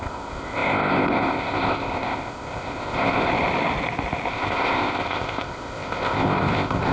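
Rustling and handling noise with a few light knocks as the angler shifts about in the wooden canoe, starting about half a second in and easing off before picking up again near the end.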